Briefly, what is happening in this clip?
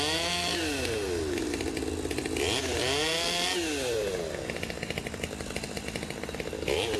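Two-stroke gas chainsaw running. It is revved up and let fall back to a lower speed about half a dozen times.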